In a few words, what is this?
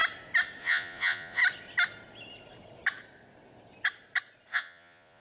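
turkey call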